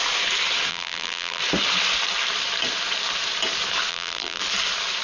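Raw chicken pieces sizzling in hot oil in a metal wok, stirred with a steel ladle that knocks against the pan a few times: the start of frying the meat for a chicken curry.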